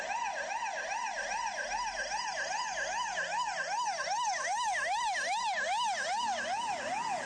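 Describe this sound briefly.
Fire engine's siren sounding a fast warble while responding to an emergency call.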